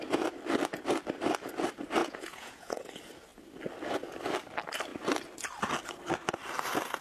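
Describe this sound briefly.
Close-miked crunching and chewing of ice.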